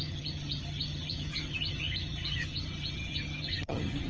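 A small bird chirping in a quick series of short high notes, each falling in pitch, about four or five a second, over a steady low rumble. The sound drops out for an instant near the end, then the chirping goes on.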